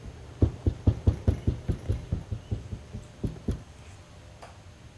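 Wooden rammer tamping Petrobond oil-bonded sand down into a steel casting flask: a quick run of dull thuds, about five a second, that stops a little before four seconds in. The sand is being rammed tight to make a sand mould.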